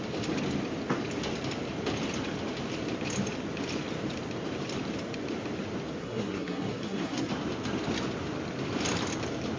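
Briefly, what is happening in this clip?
R179 subway car running at speed along elevated track, heard from inside the car: a steady rumble with irregular clicks of the wheels passing over rail joints.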